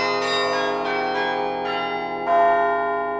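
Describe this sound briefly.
Carillon bells of the Laura Spelman Rockefeller Memorial Carillon played from the baton keyboard: a quick stream of struck bell notes that overlap as they ring on, over lower bells left sounding underneath.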